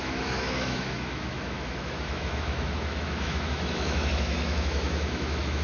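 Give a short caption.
Nissan Diesel 220PS turbo truck's diesel engine running as the truck pulls slowly closer, its low drone growing louder.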